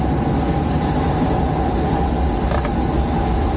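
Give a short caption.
Steady rush of airflow inside a glider's cockpit under aerotow, with a faint steady hum underneath.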